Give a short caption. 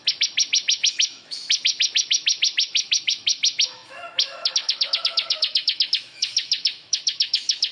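Ciblek kristal (bar-winged prinia) singing continuously.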